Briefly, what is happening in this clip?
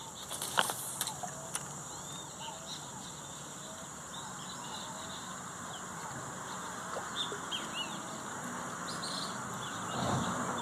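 Birds calling in the open.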